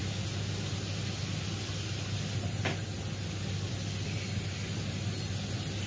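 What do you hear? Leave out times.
Kitchen tap running steadily onto watercress in a wire-mesh colander over a stainless-steel sink, with a low steady hum underneath.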